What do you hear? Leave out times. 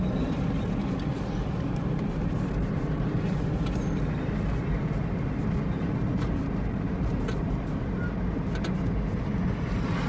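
Car driving on a paved road, heard from inside the cabin: a steady low rumble of engine and tyres.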